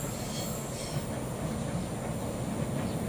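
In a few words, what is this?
train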